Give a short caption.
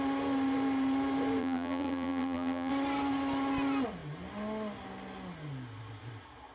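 Countertop blender running at a steady high speed, blending a fruit smoothie.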